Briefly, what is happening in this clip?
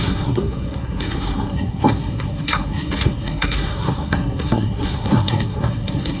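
A silicone spatula folds flour into wet batter in a glass bowl: faint, irregular soft clicks and scrapes against the glass and through the sticky mix.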